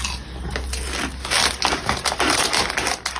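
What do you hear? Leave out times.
Plastic crisp packet crinkling and rustling in irregular bursts as it is handled and a grey squirrel pokes its head into it.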